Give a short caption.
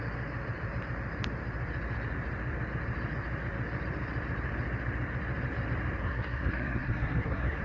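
Diesel freight locomotive approaching a level crossing.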